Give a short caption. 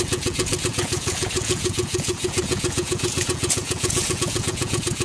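Small boat engine of an outrigger fishing boat running steadily at an even speed, with a fast, regular firing pulse.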